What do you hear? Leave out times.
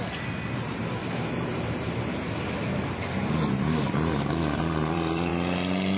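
A car engine accelerating through the gears.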